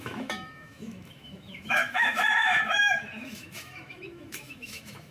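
A rooster crowing once, starting about one and a half seconds in and lasting just over a second.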